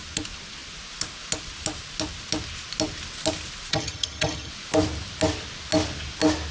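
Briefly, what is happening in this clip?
Hammer driving a nail into timber to hold the hardware cloth.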